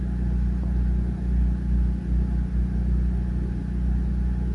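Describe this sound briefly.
Two Sphynx cats play-fighting on a rug: a few faint soft knocks and scuffles.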